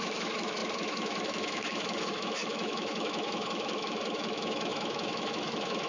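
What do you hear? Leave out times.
Car engine idling steadily, with a fine rapid ticking in its note.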